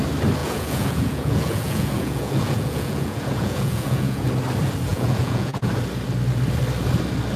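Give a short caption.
A boat engine's steady low hum, with wind buffeting the microphone and the wash of choppy water.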